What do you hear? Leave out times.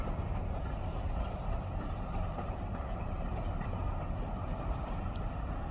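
A train of open-top coal cars rolling steadily past, its wheels giving a continuous, even rumble on the rails.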